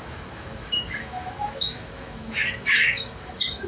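Small birds chirping: a scatter of short, high chirps, with a denser cluster about two and a half to three seconds in.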